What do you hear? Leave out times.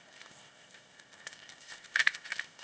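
Paper and plastic handled close to the microphone.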